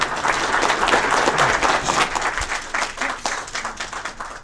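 Audience applauding: dense clapping from a roomful of people that starts suddenly and thins out toward the end.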